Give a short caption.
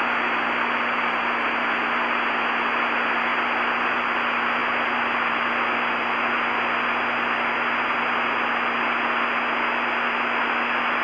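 Steady hiss of an open audio channel with a constant low hum and a faint high whine.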